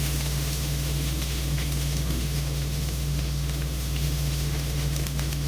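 Sliced onions sizzling in hot oil in a large kadhai over a high gas flame: a steady hiss with scattered small crackles, over a steady low hum.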